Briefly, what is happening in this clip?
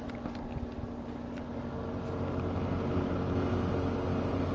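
Patton utility space heater's fan running, a steady hum with rushing air.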